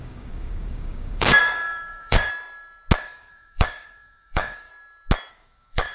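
Glock 30S compact .45 ACP pistol fired in a steady string, the first shot about a second in, then about one shot every three-quarters of a second, eight in all. Each hit rings a steel plate target with a short two-pitch clang.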